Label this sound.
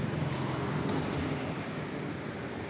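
traffic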